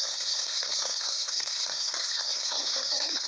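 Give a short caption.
Traíra pieces frying in hot oil in a plow-disc pan over a wood fire.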